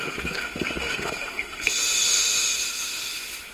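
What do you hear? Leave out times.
Scuba diver breathing through a regulator, heard underwater.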